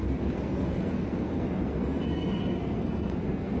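Steady low rumble of city street noise, a heavy-traffic or subway-like roar, with a faint thin high whine briefly about two seconds in.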